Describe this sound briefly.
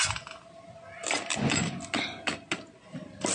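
Onions being sliced against an upright bonti blade, each cut a short crisp click, coming irregularly about half a dozen times.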